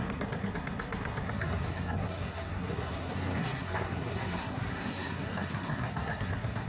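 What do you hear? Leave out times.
A hydraulic rock breaker on a JCB tracked excavator hammering rapidly and continuously into a rock face, with the excavator's diesel engine running underneath.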